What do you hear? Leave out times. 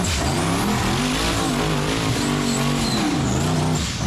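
Rock bouncer buggy's engine revving hard again and again as it climbs a steep rock face.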